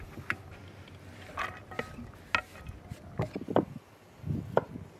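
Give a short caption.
Diced onion being pushed by hand off a wooden chopping board into a metal tray: irregular scrapes, taps and knocks of wood and onion against metal.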